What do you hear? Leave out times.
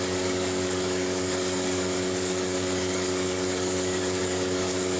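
Steady electrical hum with a hiss underneath, unchanging throughout, from a mains-powered appliance running in the room.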